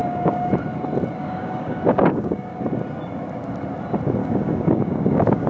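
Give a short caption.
Heavy open-pit mining machinery at work: a steady low engine rumble with a faint whine, broken by knocks and clanks.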